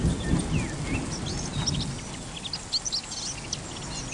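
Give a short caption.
Thunder rumbling over steady rain.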